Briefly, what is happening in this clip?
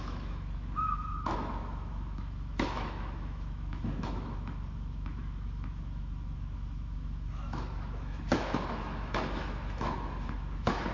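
Tennis ball bouncing on a hard court and being struck by rackets: single sharp knocks spread irregularly.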